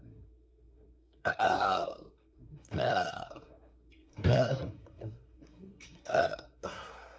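A woman burping on command: five loud burps in quick succession starting about one and a half seconds in, the first two drawn out and the last three shorter.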